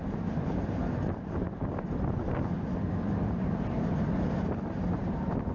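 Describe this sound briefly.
Steady rumble of street traffic and a passing tram, swelling and easing several times, with scattered light clicks.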